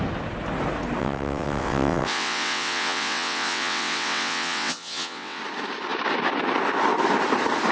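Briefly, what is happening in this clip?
Thunderstorm.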